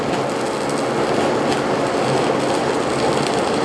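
Stick-welding arc crackling steadily as a 6013 electrode burns an open-root weld, running vertical uphill at 80 amps.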